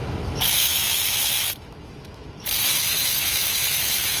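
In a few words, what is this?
cordless ratchet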